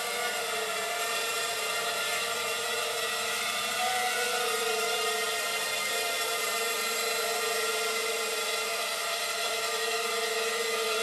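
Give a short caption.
Racing quadcopter's four Emax MT2204 2300 kV brushless motors spinning Gemfan 5x3 three-blade props, hovering and flying with a steady buzzing whine whose pitch wavers only slightly.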